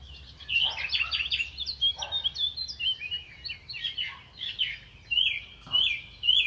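Songbirds singing, a busy run of chirps and quick whistled notes, with a few repeated falling notes near the end.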